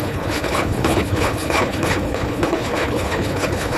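The latex coating of a scratch-off lottery ticket being scraped away in quick, repeated strokes.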